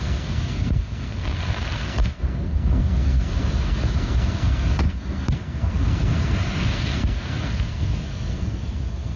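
Aerial firework shells bursting: five sharp bangs, two of them close together about halfway through, over a steady low rumble of wind on the microphone.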